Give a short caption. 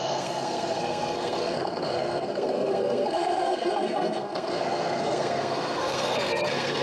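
1/16 scale RC Sherman tank running.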